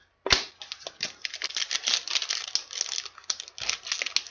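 A trading card pack's foil wrapper crinkling and tearing as it is opened by hand: a sharp click about half a second in, then a dense run of crackles.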